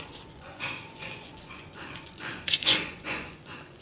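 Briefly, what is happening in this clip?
Crumpled lined notebook paper rustling and crinkling in irregular bursts as it is handled, pulled out of a small cardboard box and unwrapped.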